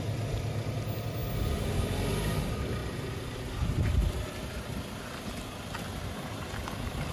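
Land Rover Defender on 35-inch tyres crawling slowly over sandy ruts, its engine running at low revs with a steady low rumble. A brief louder surge of the engine comes about four seconds in.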